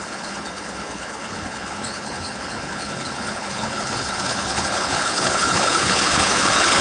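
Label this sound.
model train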